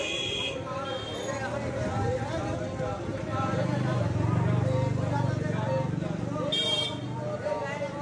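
Voices over street traffic. A vehicle horn toots briefly at the start and again about seven seconds in. A motor vehicle's engine passes close by, loudest in the middle.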